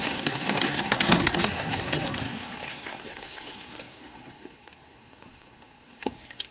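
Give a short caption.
Casting and reeling from a small wooden boat.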